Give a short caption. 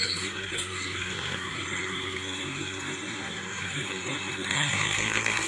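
Alghazi 65 hp tractor's diesel engine running steadily as it hauls a trolley loaded high with sugarcane, growing louder as it approaches.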